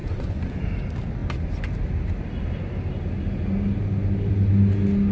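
Low steady rumble, then a motor engine's steady hum that grows louder from about three and a half seconds in, with a few faint clicks early on.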